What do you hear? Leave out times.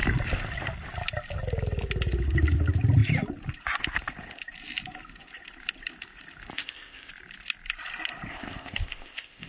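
Underwater sound of a freediving spearfisher's dive: water rushing over the camera housing, with bubbles and scattered sharp clicks throughout.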